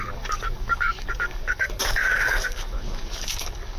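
Birds calling: a quick series of short chirps, then a longer, harsher call about two seconds in, over a steady low rumble.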